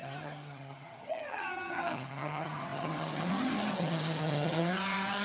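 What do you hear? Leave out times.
Rally cars driven hard on a gravel stage, one after another. Their engines rev up and fall back again and again through gear changes and lifts.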